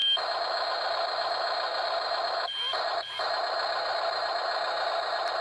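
Breaker hammer on a Double E 1:16 RC excavator buzzing steadily against ice, stopping briefly four times.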